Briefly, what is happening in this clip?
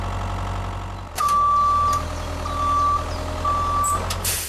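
Heavy tractor engine running steadily at a low idle.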